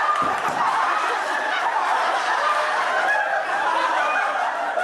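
A room full of young men laughing loudly together, a steady mix of overlapping laughter and chatter.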